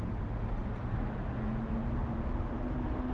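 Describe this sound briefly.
Road traffic noise with a steady low rumble of wind on the microphone from riding a bicycle. Engine tones from passing motor vehicles rise slowly in pitch several times, as if they were accelerating.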